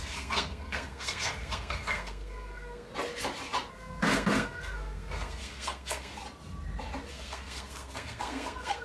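A spoon clicking and scraping as Blue Band margarine is scooped out of a plastic tub and knocked off into a plastic mixing bowl, with one loud knock about four and a half seconds in.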